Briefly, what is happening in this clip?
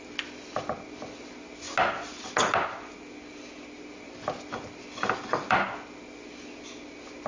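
Whole red snapper being dredged in flour on a plate: irregular knocks and taps as the fish and fingers strike the plate, with soft rubbing between them, while the excess flour is dusted off.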